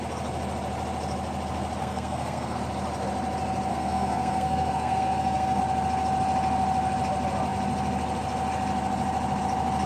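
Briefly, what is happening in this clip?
An abra water taxi's inboard diesel engine running steadily under way.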